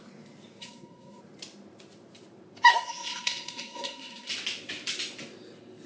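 A spaniel-type dog gives one sharp bark about three seconds in, loud and short with a falling pitch. Scuffling and rustling noise follows for a couple of seconds, with a few faint clicks before the bark.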